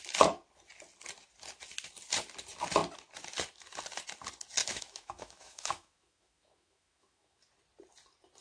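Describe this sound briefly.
Crisp cabbage leaves being torn and snapped off by hand.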